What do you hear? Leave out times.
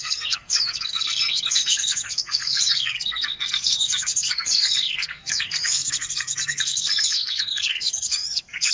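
Small songbirds chirping and trilling rapidly and without a break, a bird-lure recording meant to draw wild small birds in.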